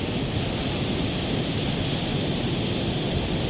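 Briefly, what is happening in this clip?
Ocean surf breaking and washing up a sandy beach: a steady, unbroken rush of waves.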